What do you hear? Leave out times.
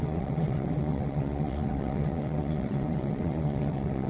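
Siemens C651 electric metro train running at speed, heard inside the carriage.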